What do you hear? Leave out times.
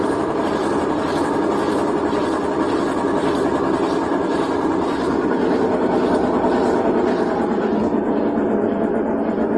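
Consul Cargo 8 kg top-load washing machine in its spin cycle with a load of blankets: the drum spins at speed with a loud, steady running noise and a faint regular beat.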